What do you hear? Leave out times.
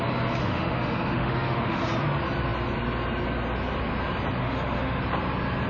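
Diesel engine of an ADS-class three-axle double-decker bus idling steadily while stationary, its low note shifting slightly a couple of times.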